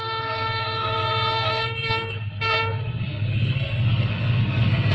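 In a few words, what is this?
train horn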